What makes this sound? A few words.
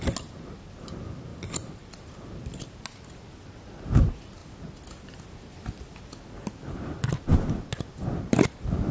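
scissors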